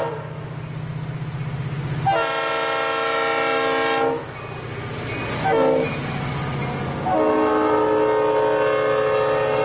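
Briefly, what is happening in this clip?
Diesel freight locomotives approaching, their engine drone growing steadily louder.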